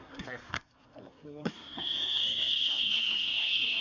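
Aerial firework shells: two sharp bangs about a second apart, then a loud high whistle from about two seconds in, slowly falling in pitch, with people talking faintly underneath.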